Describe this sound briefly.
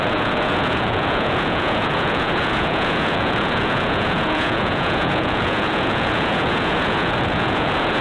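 A small onboard camera on an E-Prairie L radio-controlled model airplane in flight, picking up a loud, steady rush of wind and motor/propeller noise.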